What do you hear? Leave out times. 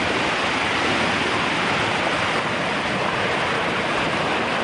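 Rushing water of a rocky forest stream cascading over stones.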